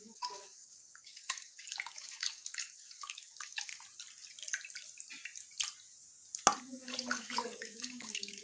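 Hands rinsing raw fish pieces in water in a metal wok: small splashes and drips, with two sharper knocks about five and a half and six and a half seconds in.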